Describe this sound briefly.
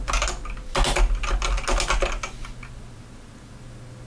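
Typing on a computer keyboard: quick runs of keystroke clicks.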